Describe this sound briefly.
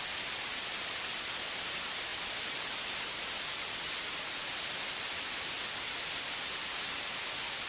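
Steady white noise, an even hiss brightest in the high treble, played as a sleep aid for a newborn.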